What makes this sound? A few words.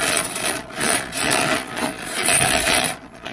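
wire coil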